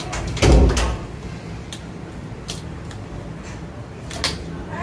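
Hands working on a hockey skate's toe cap: one louder knock just under a second in, then a few light clicks.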